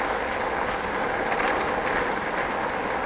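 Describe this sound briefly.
Bicycle rolling over brick street paving, picked up by a camera on the handlebars: steady tyre and road noise.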